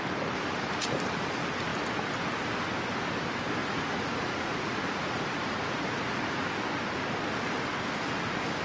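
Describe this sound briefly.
Steady rushing outdoor noise.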